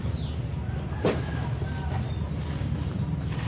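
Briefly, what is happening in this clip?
Birds chirping in repeated short falling calls over a steady high hiss.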